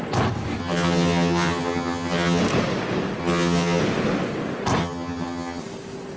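Funke Silberpalmen Blinker 16-shot fireworks battery firing. About five sharp bangs come at uneven intervals as titanium palm shells break, each trailing off over a second or so.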